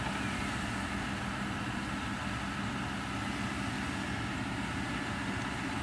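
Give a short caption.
Heavy diesel engine of earthmoving machinery running steadily at a constant speed, with no revving or breaks.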